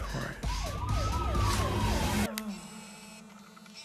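Film trailer soundtrack: a loud, dense passage with a rapidly wavering siren-like wail, cut off sharply about two and a half seconds in, leaving a quiet low held tone.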